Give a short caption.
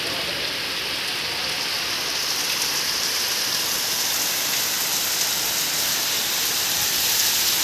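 Heavy rain pouring steadily, splashing onto a concrete courtyard floor.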